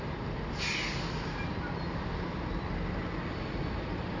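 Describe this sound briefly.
Steady road traffic noise from a road used by container trucks.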